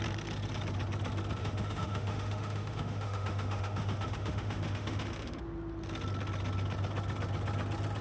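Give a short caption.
Carlton stump grinder's engine running steadily under load while its spinning cutter wheel grinds into a wood stump. The grinding noise eases off in three short breaks while the engine keeps running.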